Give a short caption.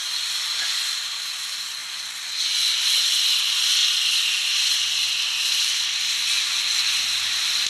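Marinated beef sizzling in a hot steel frying pan over a wood fire.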